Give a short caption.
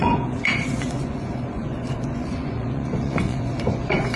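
Kitchen utensils at work on a marble board: a knife trimming bread, a wooden rolling pin on the marble, and a spoon clinking and scraping in a ceramic bowl.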